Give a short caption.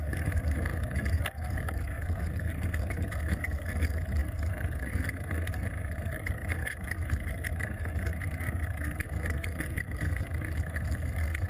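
Steady low rumble of wind and road noise on a bicycle-mounted GoPro as the bike rides along a paved road.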